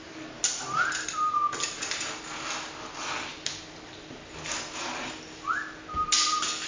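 A short whistle that swoops upward and then holds a steady note, heard twice about five seconds apart. Sharp knocks and clatter come between and alongside the whistles.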